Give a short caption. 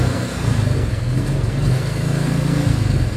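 Royal Enfield Thunderbird 350's single-cylinder engine idling steadily.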